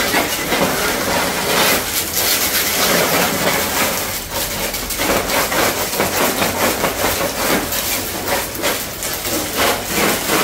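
Irregular rustling and rubbing of packaging against a resin statue piece as it is handled, with small clicks and taps throughout.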